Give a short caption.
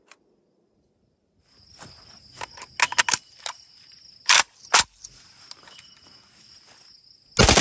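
AK-pattern assault rifle firing on full auto: four bursts.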